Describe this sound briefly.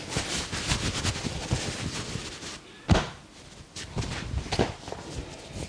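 Hands rubbing and kneading a man's shoulders through a cotton shirt, soft rustling and light clicks.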